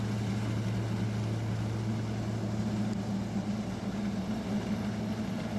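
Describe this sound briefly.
Case IH 2188 combine harvesting corn: its diesel engine and threshing machinery running steadily with a strong low hum.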